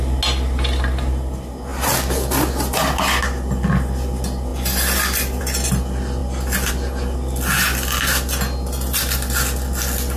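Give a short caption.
Chef's knife on a wooden cutting board, cutting a bell pepper: scattered taps and scrapes as the pepper is slit open and seeded.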